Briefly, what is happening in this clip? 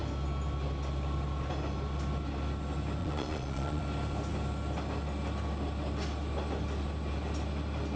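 Diesel railcar running on single track, heard from the cab: a steady engine drone with wheels clicking over rail joints.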